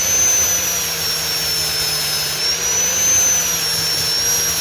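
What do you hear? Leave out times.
Handheld angle grinder running continuously as a steel hammer head is pressed against its disc and ground. Its high whine wavers slightly in pitch as the load on the disc changes.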